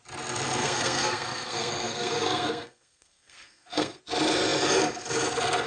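A marking gauge's cutter dragged along the edge of a wooden panel, scribing a baseline for half-blind dovetails. There are two long scratchy strokes, each two to three seconds long, with a short pause and a few light ticks between them.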